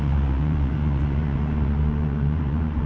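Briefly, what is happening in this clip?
Steady low drone of road traffic and engines.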